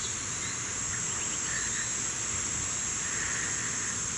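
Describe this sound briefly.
Insects chirring in a steady high-pitched chorus.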